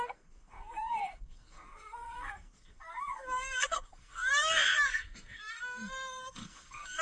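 A baby crying: a string of short cries, each rising and falling in pitch, getting louder from about halfway through.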